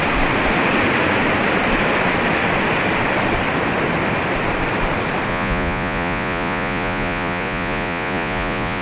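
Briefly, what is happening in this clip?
A small waterfall rushing over rock ledges into a creek.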